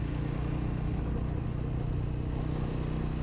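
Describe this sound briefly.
Motorcycle engine running steadily on the move.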